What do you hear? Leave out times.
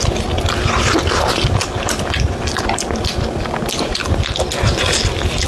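Close-miked chewing and biting of spicy grilled meat skewers: irregular crunches and mouth clicks throughout.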